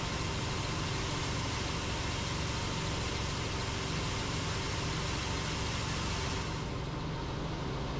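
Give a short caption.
Helicopter in flight: the loud, steady drone of its engine and rotor, with a strong low hum under an even hiss. The hiss thins briefly a few times.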